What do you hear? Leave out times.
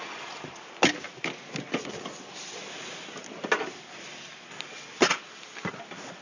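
Rummaging through a bin of mixed household goods: plastic, glass and ceramic items clatter and knock together at no steady rhythm, with rustling as things are pushed aside.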